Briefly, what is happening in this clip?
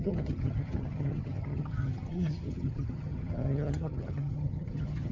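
Low, uneven rumble of wind and boat noise on the microphone at sea, with brief muffled voices in the background.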